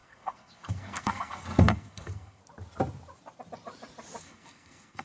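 Chickens clucking in short calls while a wooden coop door is scraped and knocked open, loudest about one and a half seconds in, with another knock about two and a half seconds in.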